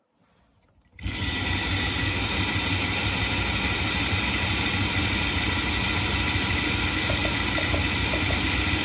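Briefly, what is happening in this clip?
Hornby Dublo three-rail model steam locomotive running on a rolling road: its electric motor, gears and driving wheels spinning on ball-bearing rollers make a steady whirring whine.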